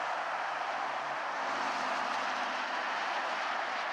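Steady tyre and engine noise of dense freeway traffic on Interstate 35 moving below, with a faint low engine hum in the middle.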